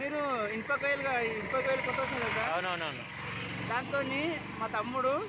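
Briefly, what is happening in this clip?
People talking.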